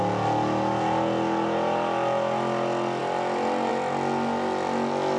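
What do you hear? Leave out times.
Gas engine of a Chevrolet C/K 4x4 pickup running hard at high, held revs under heavy load while it drags a truck-pulling sled, the pitch wavering only a little.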